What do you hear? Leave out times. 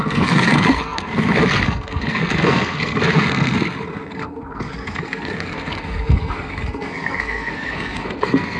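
Child's battery-powered ride-on toy motorcycle driving over loose gravel: a small electric motor whining steadily under the crunch of its plastic wheels.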